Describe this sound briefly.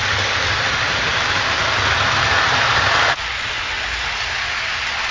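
Bachmann-built Hawthorne Village Atlanta Braves model train running around a loop of plastic-roadbed track: a steady hiss of the small electric motor and wheels on the rails.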